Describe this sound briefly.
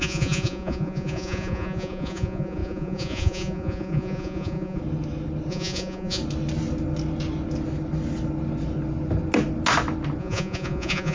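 Room tone with a steady low hum and scattered faint ticks.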